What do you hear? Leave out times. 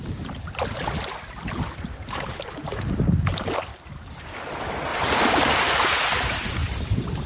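Wind buffeting the microphone over small waves lapping at the shoreline.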